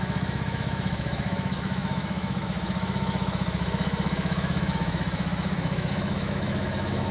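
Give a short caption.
Gilera GX1 Sport mini bike engine idling steadily.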